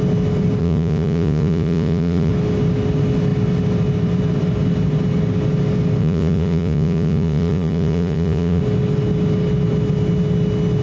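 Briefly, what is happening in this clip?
Cabin noise of an Embraer E170 climbing after takeoff: a steady low rush of air and the drone of its two GE CF34 turbofans.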